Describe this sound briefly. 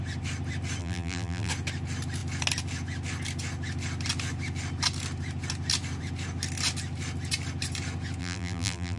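Hacksaw cutting through thick old mooring rope in quick back-and-forth strokes, the blade rasping on the rope fibres, over a steady low machine drone.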